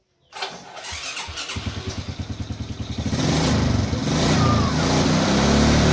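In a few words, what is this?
motorcycle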